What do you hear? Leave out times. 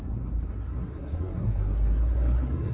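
Tokyu city bus under way, heard from inside the cabin: a steady low rumble with the engine note rising as the bus accelerates and falling back at each gear change, several times over.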